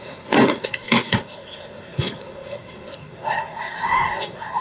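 A sharp click about half a second in, with two smaller knocks just after, as the lid of a parmesan cheese jar is twisted open. Then, past the middle, a rooster crows once, fainter than the click.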